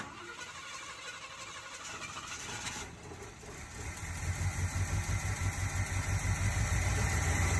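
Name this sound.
truck engine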